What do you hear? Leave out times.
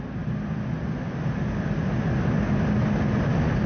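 Delta Boeing 767-300 taxiing on a single running jet engine, heard through terminal window glass as a steady low rumble.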